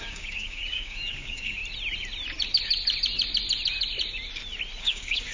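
Many small birds chirping and twittering at once, with a fast run of repeated chirps about two and a half seconds in.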